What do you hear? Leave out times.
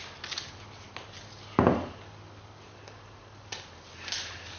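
Aluminium foil tape being peeled off its backing and pressed and smoothed along a box seam.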